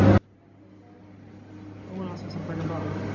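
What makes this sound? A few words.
hum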